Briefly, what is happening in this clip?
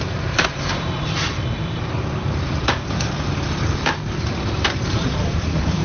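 Sharp knocks and clinks of metal cooking utensils, about six spread through, the first with a short metallic ring, over a steady low rumble of street traffic.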